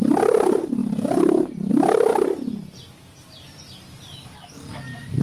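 Sendaren kite hummer, a bow strung with a 0.20 mm mica plastic ribbon, swung round by hand: a loud, pulsing drone that rises and falls in pitch with each of three swings, then stops about three seconds in. Swung by hand in light wind, it is not giving its full sound. Small birds chirp faintly afterwards.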